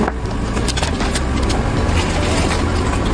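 A knife clicking and scraping against a plastic cutting board and a ceramic bowl as chopped tomatoes are pushed off the board. Under it runs a steady low rumble, which is the loudest sound throughout.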